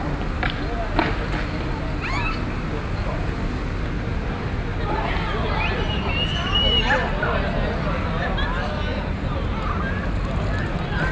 Taipei Cinema Park - Plaza
Students and people on the square, Chatting and rest of the public, Group of young people are practicing skateboard and dance, Binaural recordings, Sony PCM D50 + Soundman OKM II
Taipei City, Taiwan, 19 October